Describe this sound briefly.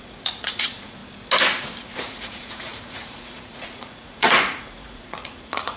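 Hand handling of small metal parts and a paper towel: a steel shaft and diamond file clicking lightly, the shaft being wiped with a paper towel, and the shaft being fitted into a nylon gear.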